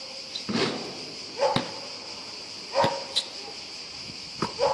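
Steady high-pitched insect buzz, typical of cicadas in trees. Short loud calls break in about once a second, with a couple of sharp knocks.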